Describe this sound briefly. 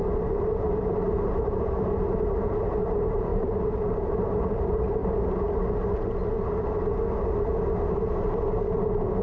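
Steady rush of wind and road noise on the microphone of a vehicle descending a mountain road at speed, with a constant hum.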